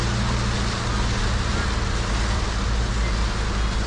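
Heavy rain beating on a moving Toyota van's roof and windshield, heard inside the cabin as a steady hiss over the low hum of the engine and tyres on the wet road.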